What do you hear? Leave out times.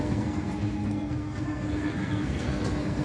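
Giant pendulum ride running as its gondola swings: a steady mechanical hum over a low rumble.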